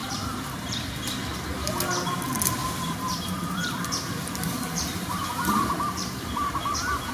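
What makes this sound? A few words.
animal call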